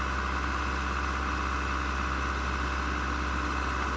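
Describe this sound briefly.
The diesel engine of a 2004 Ditch Witch JT2720 All Terrain horizontal directional drill running steadily at an unchanging speed.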